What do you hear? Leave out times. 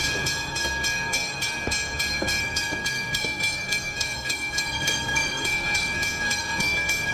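Railway level crossing warning bells ringing continuously with a rapid, even rhythm while the boom gates are down and the lights flash, signalling an approaching train.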